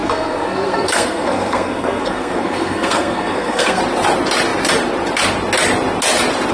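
Plastic clicking and knocking as the mesh air filter is slid and snapped back into a Sharp split air conditioner's indoor unit. A single click comes first, then a run of sharp clicks several a second, the loudest near the end.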